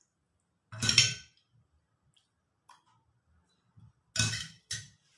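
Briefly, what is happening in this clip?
Plates and a metal spoon clinking and knocking against each other and the tabletop as dishes are moved: a few separate clinks.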